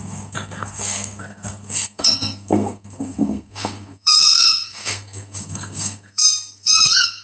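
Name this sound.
dog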